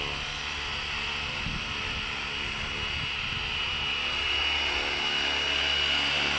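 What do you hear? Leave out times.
Electric 450-size RC helicopter (Flywing FW450 V3 mechanics under a scale Sea Stallion body) running at flight speed, with a steady high motor whine over the rotor's chop as it lifts off and hovers low.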